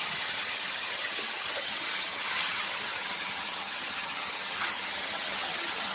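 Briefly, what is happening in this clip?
Tap water running steadily into a metal bowl in a stainless-steel sink, a continuous hiss with a few small knocks.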